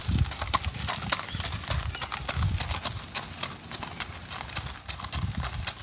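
Haflinger mare's hooves clip-clopping at a walk on gravel, about three hoof-falls a second, with the cart's wheels rolling over the gravel underneath. The sound fades a little as horse and cart move off.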